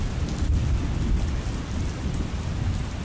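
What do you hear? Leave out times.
Steady rainfall hissing.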